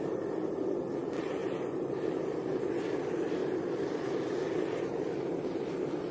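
Metal-melting furnace running with a loud, steady rushing noise from its fired air blast, heating a crucible of molten aluminium.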